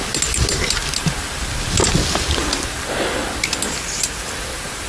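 A few light clicks and taps in the first second or so, then a single duller knock about two seconds in.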